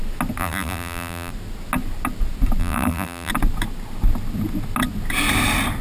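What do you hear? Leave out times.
Irregular small sharp ticks and clicks against the GoPro housing of a crashed RC model plane.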